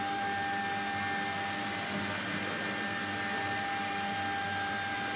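Small 4-axis CNC engraving router's motors and drives running with a steady whine of several held tones over a light hiss.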